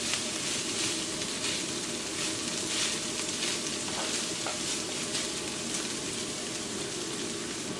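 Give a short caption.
Ground meat sizzling as it browns in a non-stick frying pan, with its liquid cooked off. A plastic spatula stirs and scrapes through it, making scattered clicks over the steady frying hiss.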